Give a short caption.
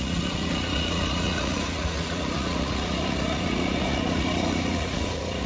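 Neva MB-23 walk-behind tractor's small engine running steadily as it tows a trailer loaded with timber.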